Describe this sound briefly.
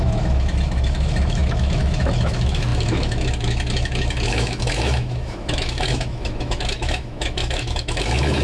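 Ford Bronco's 302 V8 through a true dual glasspack exhaust, heard from inside the cab.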